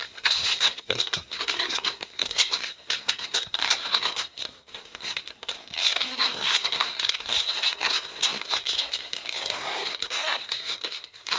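Inflated latex twisting balloons squeaking and crackling as they are twisted and wound around each other by hand: a dense, unbroken run of rubbery squeaks and rubs that eases briefly near the end.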